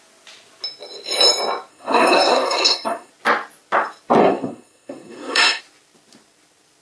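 Light metal clinks and knocks as steel workpieces and a hand tool are handled and set down on a workbench, about eight short separate hits, some with a faint high ring. They start about a second in and stop near the six-second mark.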